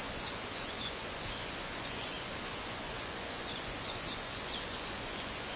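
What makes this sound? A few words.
cicada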